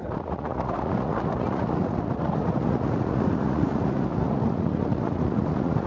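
Wind buffeting the microphone over the steady rumble of a vehicle driving slowly along a street.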